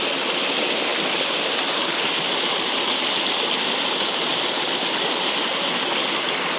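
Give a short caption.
Small moorland stream rushing over a rocky step in a little cascade.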